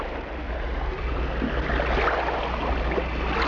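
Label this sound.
waves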